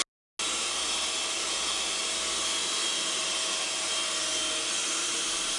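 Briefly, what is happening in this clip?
Electric hand mixer running steadily with its beaters whipping thick zefir mixture into a dense white foam.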